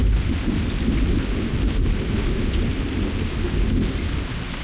Ambeo binaural, Summer rains and thunderstorm
Summer rains and thunderstorm recorded on an iPhone SE with the Sennehiser Ambeo in-ear binaural microphones. Levels normalized to 0dB.
Ambeo, field-recording, rain, Sennheiser, summer, thunder